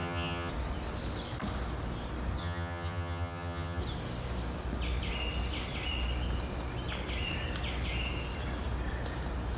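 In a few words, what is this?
throwing knife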